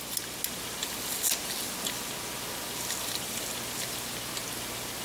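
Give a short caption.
Small clicks and taps from gloved hands handling the opened body of a Panasonic Lumix ZS19 compact camera during reassembly: about five sharp little clicks.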